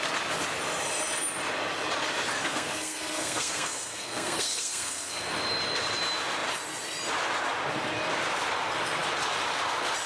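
Intermodal freight cars rolling past close by: a loud, steady rumble and rattle of steel wheels on the rails, with two brief high wheel squeals, one about a second in and one about halfway through.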